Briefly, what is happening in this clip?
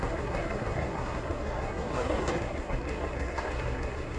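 An engine running steadily with a fast, even low throb.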